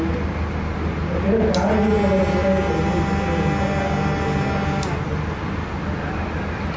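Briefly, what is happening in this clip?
Small DC mini water pump motor, switched on through a relay, whining steadily in two runs.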